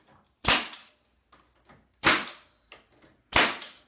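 Brad nailer firing three times, about a second and a half apart, each a sharp crack, driving brads to hold a freshly glued piece to the wooden cart frame.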